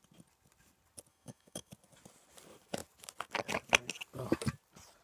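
Small dug-up hinged metal tin being worked and pried open by hand: a run of irregular clicks and scrapes of metal, sparse at first and densest and loudest about two and a half to four and a half seconds in.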